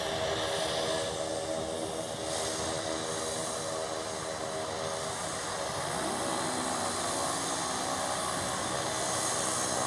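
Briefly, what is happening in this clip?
Cessna 208B Grand Caravan EX single-engine turboprop (Pratt & Whitney PT6A-140) taxiing.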